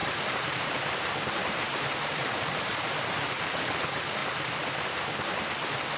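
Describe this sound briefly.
Steady rush of water from a small waterfall spilling out of a stone aqueduct wall.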